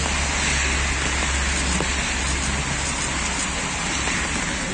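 Light rain falling steadily, an even hiss with a low rumble underneath and two brief clicks, about one and a half seconds in and near the end.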